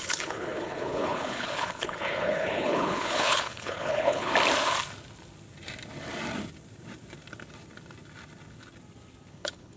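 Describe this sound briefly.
Hands crumbling and squeezing lumps of gritty red dirt in a tub of muddy water: wet sloshing and dribbling with many small crackles.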